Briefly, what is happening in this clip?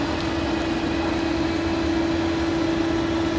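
Town-square street ambience: steady traffic noise with a constant low hum.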